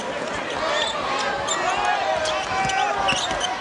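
Live basketball court sound: a ball being dribbled on a hardwood floor, with short sneaker squeaks and steady arena crowd noise underneath.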